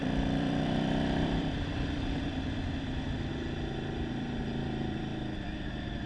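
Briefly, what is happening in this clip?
1991 Yamaha Virago 750's V-twin engine, converted to a single carburettor and running poorly, pulling the bike along under way.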